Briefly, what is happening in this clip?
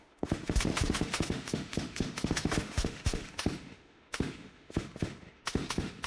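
AK-47 rifle firing.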